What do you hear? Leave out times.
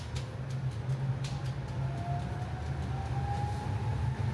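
Interior of a Tatra T3 tram moving off and running: a steady low rumble of the running gear.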